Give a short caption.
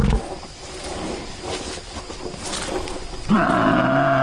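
Water buffalo calling.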